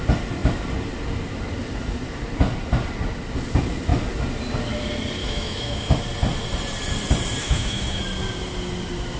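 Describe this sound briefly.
JR 285 series Sunrise Seto sleeper train rolling slowly into the platform.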